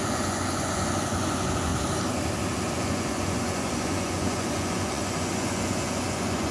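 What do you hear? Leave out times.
Diesel engine of a Kobelco SK380 crawler excavator running steadily as the machine drives down off a lowbed trailer.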